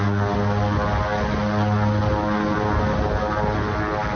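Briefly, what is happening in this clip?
De Havilland Canada DHC-6 Twin Otter's two turboprop engines and propellers running while the aircraft taxis: a steady, loud propeller drone made of a stack of tones.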